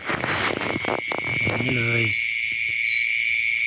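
Steady, unbroken high-pitched trill of night insects in a rice paddy, with a second or so of rustling noise near the start.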